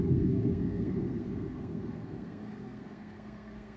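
A deep low rumble from the anime's soundtrack, loudest at the start and fading away steadily over about three seconds.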